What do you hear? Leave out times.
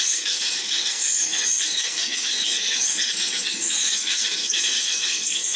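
Small songbirds calling.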